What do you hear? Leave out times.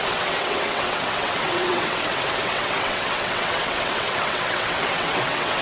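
Stream rushing steadily over rock slabs, a constant even wash of water.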